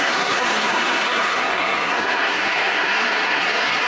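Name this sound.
butane torch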